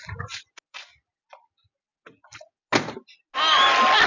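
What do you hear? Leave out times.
Light knocks and clicks of a plastic water bottle set down and spun on a concrete ledge.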